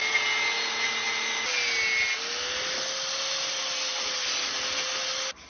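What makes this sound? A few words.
power tool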